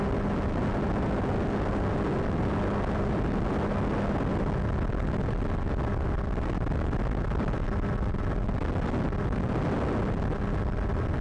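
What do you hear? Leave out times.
Onboard audio from an electric-powered FPV model plane in flight: a loud, constant rush of wind and noise over a low motor-and-propeller drone whose pitch shifts as the throttle changes.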